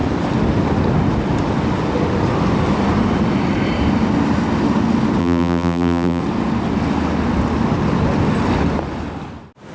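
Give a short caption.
Motorboat engines running amid wind and breaking surf.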